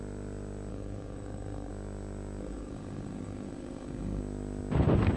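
Steady electrical hum with a thin high whine and hiss. About four and a half seconds in, wind buffeting the microphone suddenly takes over, loud and gusting.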